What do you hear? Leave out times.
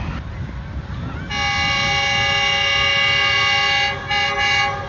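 Approaching Pakistan Railways locomotive sounding its horn as a warning to people on the track.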